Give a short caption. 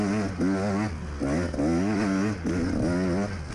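Enduro dirt bike engine under way, revving.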